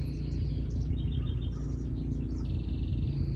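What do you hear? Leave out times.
Songbird singing in two runs of short, rapid trills and chirps, over a steady low rumble.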